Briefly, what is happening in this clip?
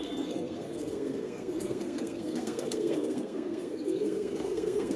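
A flock of domestic pigeons cooing together in a steady, overlapping chorus, with scattered wing flaps and a few brief high chirps.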